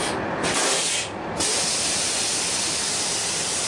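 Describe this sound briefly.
Steady hiss.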